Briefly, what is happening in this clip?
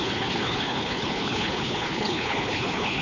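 Steady outdoor ambience: a low wind rumble on the microphone under a constant high hiss.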